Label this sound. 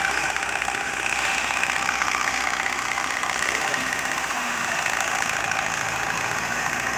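tractor engine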